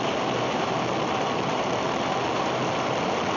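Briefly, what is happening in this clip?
Cessna 310's twin six-cylinder piston engines and propellers at takeoff power with rushing airflow, heard from outside under the fuselage; a steady, even drone through the takeoff roll and lift-off.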